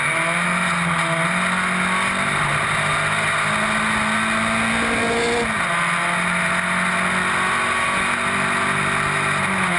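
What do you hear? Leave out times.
Open-wheel single-seater race car's engine at full racing load, recorded from the car itself. Its pitch climbs and falls several times as the driver shifts gears and lifts for corners.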